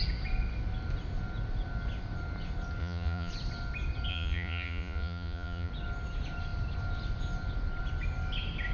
Zuanxiang Rd., 頭城鎮城北里 - Next to the railway
Next to the railway, Birdsong, Very hot weather, Traveling by train